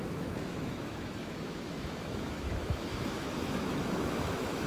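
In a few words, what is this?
ocean waves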